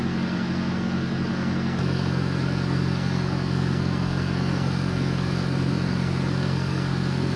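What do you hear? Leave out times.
Steady diesel hum from a parked refrigerated tractor-trailer, its engine idling and its trailer's Carrier Transicold Vector 8600MT refrigeration unit running.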